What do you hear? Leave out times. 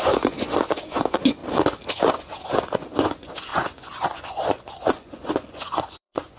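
Shaved ice being crunched and chewed in the mouth: a steady run of irregular, quick crunches.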